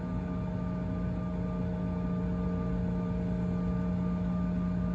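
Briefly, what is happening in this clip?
Jet airliner engines at taxi power heard from inside the passenger cabin: a steady hum with several steady whining tones above it.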